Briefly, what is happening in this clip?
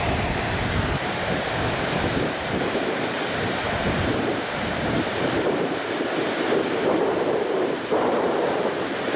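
Floodwater rushing through the open spillway gates of the Pensacola Dam and churning downstream as white-water rapids: a dense, steady rush, with wind buffeting the microphone.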